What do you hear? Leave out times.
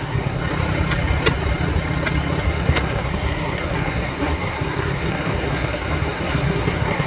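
An engine idling steadily through the whole stretch, with a few sharp, isolated metallic clicks as tire irons are levered against the steel rim of a large backhoe tire.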